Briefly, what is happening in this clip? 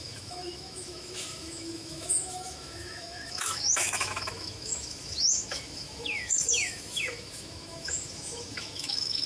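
Small birds chirping in short calls and quick falling notes over a steady, high-pitched insect drone. A few sharp knocks and rustles come and go.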